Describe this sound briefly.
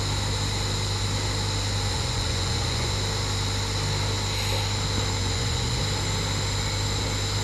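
TIG welding of a titanium tube under way: a steady low hum with an even hiss from the arc and welding setup, holding level with no break.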